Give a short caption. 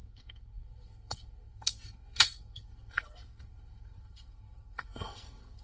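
Thin prying tool working around the edge of a Samsung Galaxy Tab S2's back cover, with a string of irregular clicks and snaps as the cover's clips come loose.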